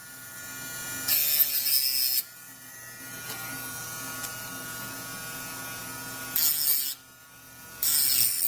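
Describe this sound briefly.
Handheld mini electric rotary grinder running with a steady whine, breaking into harsh grinding in repeated short bursts as its bit is pressed against a phone logic board.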